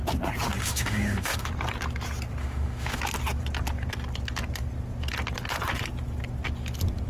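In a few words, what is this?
plastic film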